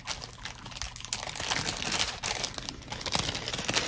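Crinkling of a small plastic baggie as hands rummage through it, irregular crackles, a little louder near the end.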